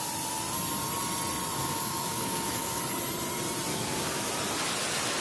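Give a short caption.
iH3 Pro FPV quadcopter's brushless motors and propellers whining in flight, picked up by the onboard camera's microphone, over a heavy rush of wind and prop wash.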